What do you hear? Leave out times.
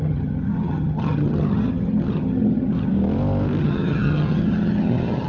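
Racing 4x4 ATV engine under hard throttle.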